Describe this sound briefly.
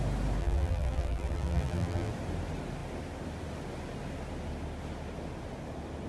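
Water rushing and splashing between a moving boat and a ship's steel hull, mixed with wind on the microphone.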